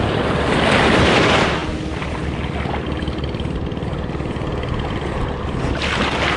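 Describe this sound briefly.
Small sea waves washing in at the shoreline, with wind buffeting the microphone.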